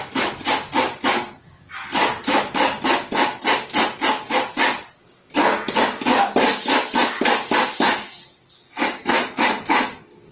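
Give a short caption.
Coconut meat being grated by hand on the serrated metal blade of a coconut grater stool.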